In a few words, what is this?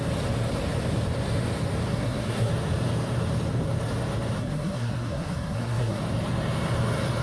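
jet engine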